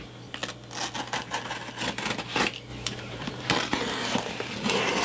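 A handheld blade slitting the packing tape on a cardboard box: a string of small clicks and scratches, then a longer, louder stretch of cutting and scraping along the seam from about three and a half seconds in.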